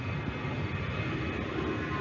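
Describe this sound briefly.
An airliner flying past near the airport.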